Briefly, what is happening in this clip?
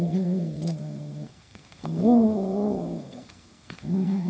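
Tonkinese kitten growling over a feather toy held in its mouth.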